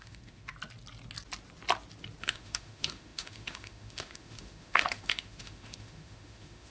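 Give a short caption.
A bare hand squishing and squeezing creamed butter, sugar and raw eggs in a ceramic bowl.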